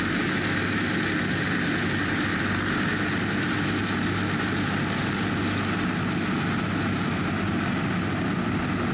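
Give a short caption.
Farm tractors' diesel engines running steadily while harvesting sugar beet.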